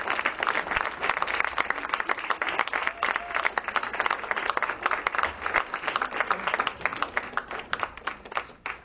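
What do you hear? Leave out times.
Audience applause.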